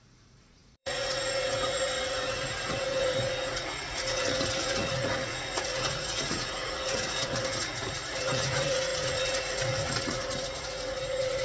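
Cordless stick vacuum running steadily on a tile floor: a constant whine over the rush of air. It switches in abruptly about half a second in.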